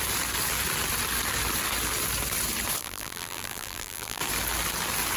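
Steady rain falling on a wet street, an even hiss with scattered sharp drip ticks.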